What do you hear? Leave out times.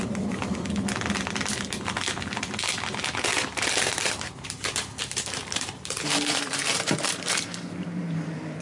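Plastic bag of cake flour crinkling as it is handled.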